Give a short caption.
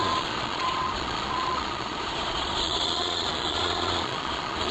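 Tracked feller buncher excavator's diesel engine working, its revs rising and falling as it handles trees.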